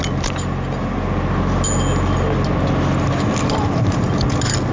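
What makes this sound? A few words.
harness hardware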